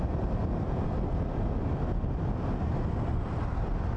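Steady, loud low rumble of wind and road noise on a moving motorcycle, picked up by an action camera's built-in microphone.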